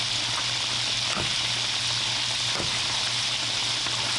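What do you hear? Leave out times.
Flour-coated chicken pieces deep-frying in hot oil in a pot: a steady sizzle of bubbling oil.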